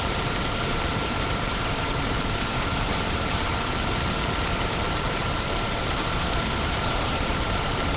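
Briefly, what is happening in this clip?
Steady background hum and hiss with a thin high-pitched whine, unchanging throughout, with no distinct events.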